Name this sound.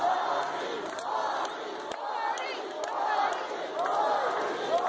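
crowd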